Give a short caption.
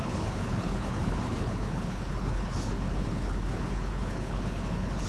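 Steady road and engine noise from inside a moving car's cabin: a low rumble with tyre hiss.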